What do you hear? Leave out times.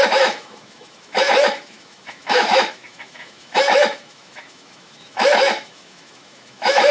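Turnigy hobby servo on 6.6 V driving its arm out and back to centre in a centering test.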